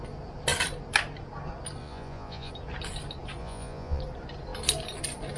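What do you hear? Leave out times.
Several short metallic clinks and clicks from small fishing tackle being handled.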